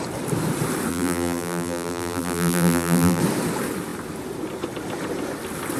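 Rushing wind and water noise, swelling with low rumbles about three seconds in and again near the end.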